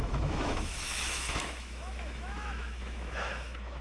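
Wind buffeting a helmet camera's microphone as a mountain bike rides fast down a dirt trail. A hard thud at the start comes from the bike landing a jump, and a sharp knock follows about one and a half seconds in. Faint voices can be heard behind.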